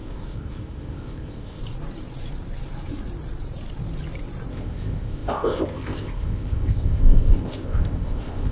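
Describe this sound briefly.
Coconut milk dripping and trickling into a steel pot as a wet cotton handkerchief full of ground coconut is wrung by hand, with soft handling of the cloth.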